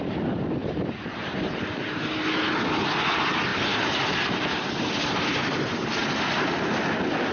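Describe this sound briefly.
Air Canada Embraer E190's twin GE CF34 turbofans on final approach.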